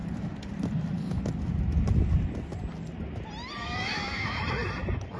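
A horse whinnying: one quavering call of about two seconds, starting about three and a half seconds in. Under it, the muffled hoofbeats of a horse trotting on arena sand.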